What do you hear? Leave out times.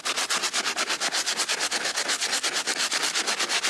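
A rusty vintage cleaver being sanded by hand, with fast back-and-forth scraping strokes.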